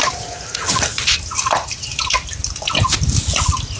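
Footsteps squelching through wet mud: irregular wet smacks and sucking clicks, a few each second.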